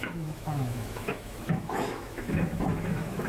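Food frying in a wok over a gas burner: a steady sizzling hiss, broken by several short sharp clinks.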